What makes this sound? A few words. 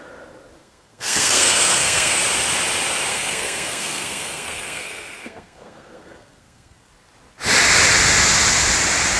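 breathing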